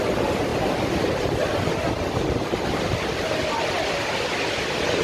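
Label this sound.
water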